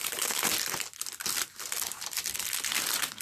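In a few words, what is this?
plastic bag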